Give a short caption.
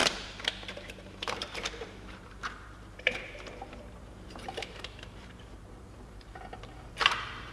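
Irregular clicks and knocks of parts and hand tools being handled while refitting ignition coils on an engine.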